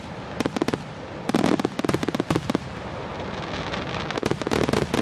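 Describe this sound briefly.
Fireworks display: a dense, rapid run of aerial shell bursts, one bang overlapping the next with crackling between them.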